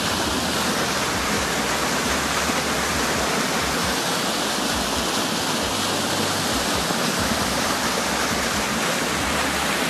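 Floodwater of the Meramec River rushing in churning whitewater, a steady, even rushing noise.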